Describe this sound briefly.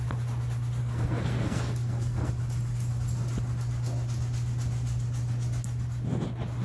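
Surgical scrub brush scratching over a forearm lathered with betadine soap in short strokes.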